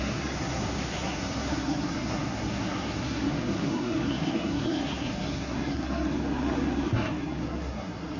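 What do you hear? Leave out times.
Komatsu PC120-6EO excavator's diesel engine running steadily as the hydraulics work the boom, arm and bucket.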